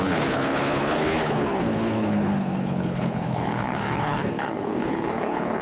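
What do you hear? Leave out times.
Suzuki Raider 150 single-cylinder four-stroke engine at full throttle.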